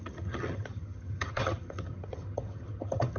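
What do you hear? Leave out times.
Sharp clicks and knocks of handling.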